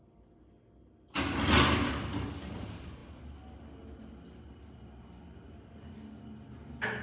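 Heavy freight elevator doors shutting with a sudden loud clatter about a second in, fading over the next second or so. A steady low running rumble follows as the hydraulic elevator car travels.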